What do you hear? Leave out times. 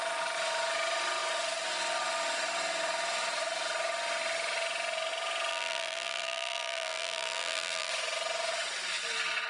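Corded power drill running steadily as its bit grinds through the aquarium's glass panel under a stream of cooling water, a gritty grinding over the motor's steady tone.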